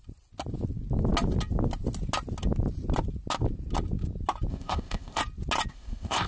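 Steel spade blade striking and scraping a buried rusty metal frame as it is dug out of the soil: sharp metallic clinks about two or three a second, over a low rumble.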